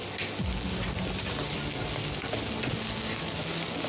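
Sliced onions, garlic and green chillies sizzling in hot oil in a nonstick kadai while being stirred with a plastic spatula, with a steady hiss and a few sharp clicks of the spatula against the pan.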